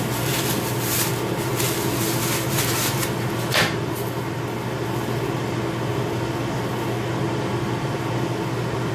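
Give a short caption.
Steady mechanical hum of a fan in a small room.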